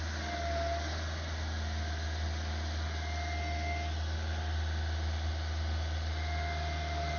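Engine of a self-propelled boom lift running steadily, with a thin whining tone that comes and goes several times as the machine moves.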